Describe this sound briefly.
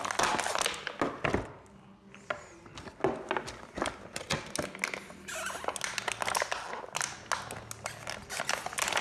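Clear plastic packaging crinkling and rustling as an action figure is pulled free.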